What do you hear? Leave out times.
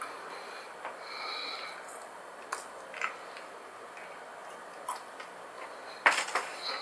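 Edamame pods being squeezed and bitten open at the mouth, with soft chewing: scattered sharp clicks and snaps.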